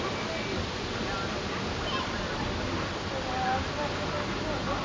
Wyspa Sobieszewska, Gdańsk, Poland - Grajace automaty
Grajace automaty rec. Rafał Kołacki